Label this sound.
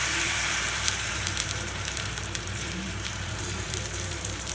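frying batter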